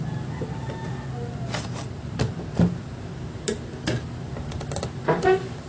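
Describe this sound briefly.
Sharp plastic clicks and snaps from a Lenovo IdeaPad laptop's plastic bottom case being pried and pressed along its edges, its clips catching and releasing. The clicks come irregularly.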